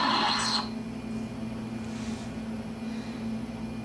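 Lightsaber power-down effect from a Hasbro Ultimate FX sound board played through the hilt's speaker: the blade's hum gives way to a hissing whoosh about a second long that dies away, leaving only faint room noise.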